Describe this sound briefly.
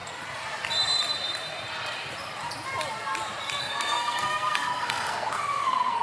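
Busy indoor volleyball hall.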